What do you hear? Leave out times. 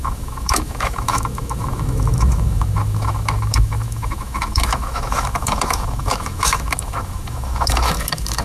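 A bundle of old stereo wires and plug connectors being handled and snipped with wire cutters: irregular sharp clicks, rattles and rustling.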